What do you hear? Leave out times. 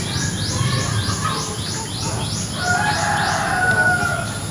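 Rooster crowing.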